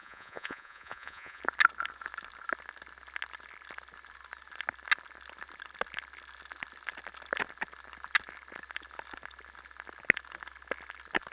Stabulankiai, Lithuania, swamp underwater
Hydrophone in the swamp
Utenos apskritis, Lietuva, September 2021